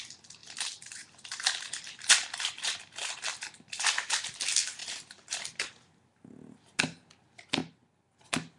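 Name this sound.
card packs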